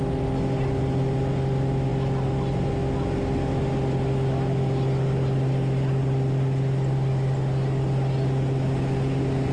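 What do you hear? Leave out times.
Engine and propeller of a single-engine high-wing jump plane, heard from inside the cabin. It runs steadily at low power.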